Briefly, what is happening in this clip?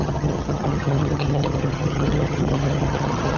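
Low, steady rumble of wind on the microphone over outdoor street ambience.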